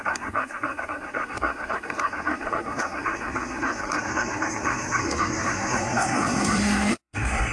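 A dog panting close to the microphone, about three quick breaths a second. Under it, the model plane's engine hums steadily, getting louder and rising in pitch near the end. The sound cuts out for an instant just before the end.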